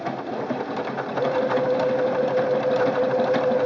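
Singer Quantum Stylist 9960 computerized sewing machine stitching out a lettering stitch. Its sound rises over the first second as it picks up speed, then runs steadily, with a steady whine coming in about one and a half seconds in.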